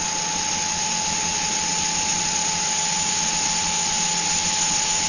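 Steady hiss with a constant mid-pitched tone and a low hum underneath: analog TV recording noise over a blank picture, with no programme sound.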